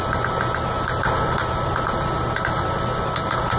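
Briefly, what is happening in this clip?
Keys on a computer keyboard tapped one at a time, light separate clicks at an uneven pace, as a password is typed in.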